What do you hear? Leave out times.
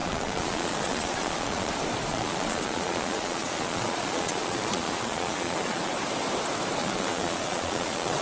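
Fast mountain river rushing in a strong current, a steady even rush of water with no break.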